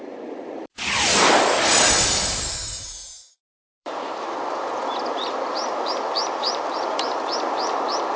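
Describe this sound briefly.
Birds chirping in short repeated runs over a steady outdoor hush.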